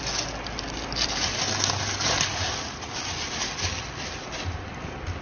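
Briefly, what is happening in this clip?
Plastic packaging crinkling and rustling as it is handled: a poly mailer being cut and pulled open and clear plastic bags being turned over and unwrapped, with irregular crackles throughout.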